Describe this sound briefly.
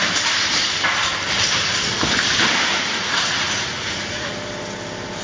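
High-reach demolition excavator crunching and breaking concrete at the top of a building.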